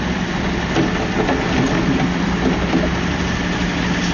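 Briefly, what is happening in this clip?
Heavy diesel earthmoving machinery working: a steady engine drone with repeated clanks and rattles of metal and rock.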